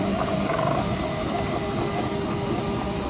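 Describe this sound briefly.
CRRT machine loading its tubing set.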